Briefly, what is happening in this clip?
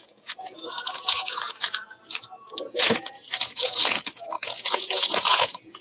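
A foil retail pack of 2019-20 Prizm basketball cards being torn open and crinkled by hand: irregular crackling rips.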